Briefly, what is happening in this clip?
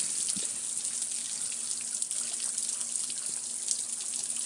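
Water spraying from a hose onto a gas grill, splashing and running off its metal lid and control panel.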